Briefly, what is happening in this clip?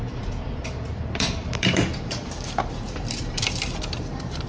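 Scattered light clicks and taps of hands handling a car stereo's metal chassis and ribbon cables.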